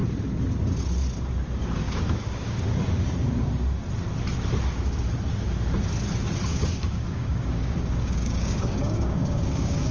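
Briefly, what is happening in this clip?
Fishing boat's engines running with a steady low rumble.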